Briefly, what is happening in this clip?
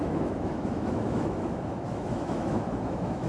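Chicago 'L' rapid-transit train running along the elevated steel Loop structure, a continuous loud rumble of its wheels on the rails.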